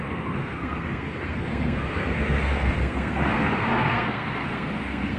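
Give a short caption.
Road traffic going past on a wet street.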